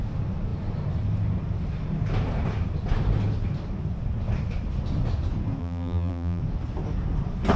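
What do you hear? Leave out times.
Steady low rumble of airport apron and aircraft noise heard from the gate and jet bridge, with a few scattered knocks and faint background voices.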